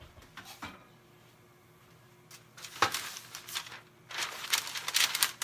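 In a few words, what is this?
paper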